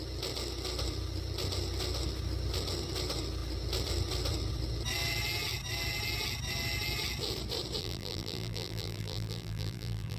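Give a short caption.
Battery-powered Rail King toy train running on plastic track, with a rapid, steady clicking rattle from its motor and wheels.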